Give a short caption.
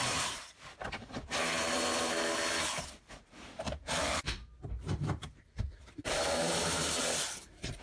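Cordless drill-driver spinning out 10 mm bolts in short runs.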